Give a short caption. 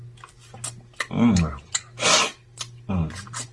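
Close-up eating sounds of snow crab being picked and eaten.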